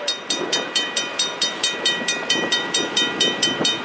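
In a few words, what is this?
crossing bell, train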